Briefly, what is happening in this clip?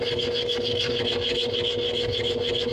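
Hand sanding of a copper coin ring's cut edge on a nail-file sanding block: a quick, even back-and-forth scratching, smoothing the edge.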